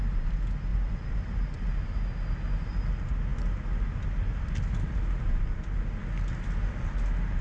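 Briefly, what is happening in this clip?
Car driving slowly, heard from inside the cabin: a steady low rumble of engine and tyres.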